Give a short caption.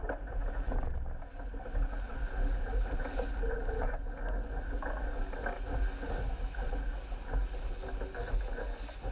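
Wind buffeting a boat-mounted action camera's microphone, a continuous heavy rumble over the rush and splash of water along an RS800 skiff's hull as it sails fast under spinnaker.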